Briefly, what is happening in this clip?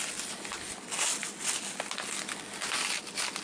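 Clear plastic wrapping crinkling and crackling in irregular bursts as hands pull it open and off a bundle of acrylic case parts.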